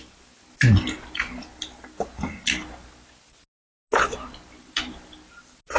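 Close-up eating sounds of someone chewing boiled chicken: irregular wet mouth clicks and smacks, the sharpest about four seconds in.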